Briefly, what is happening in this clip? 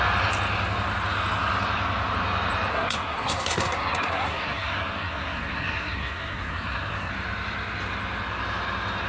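Claas Jaguar forage harvester working at full throttle with its direct-cut header, engine and chopper running as a steady drone together with the tractor hauling the trailer alongside, fading gradually as they move away.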